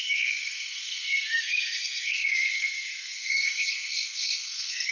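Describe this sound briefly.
Forest ambience of insects chirring and trilling, with short gliding whistled calls over it. All of it is thin and high, with no low end.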